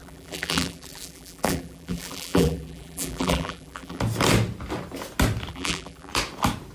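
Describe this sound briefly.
Small plastic diamond-painting drill containers and drills being handled and put away: a series of irregular sharp clicks and knocks.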